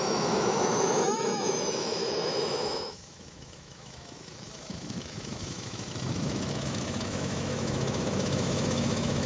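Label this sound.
model jet engine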